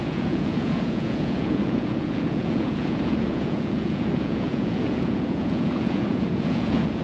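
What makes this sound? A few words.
boat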